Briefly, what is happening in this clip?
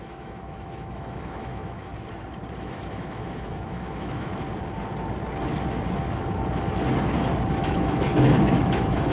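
A rhythmic industrial soundtrack.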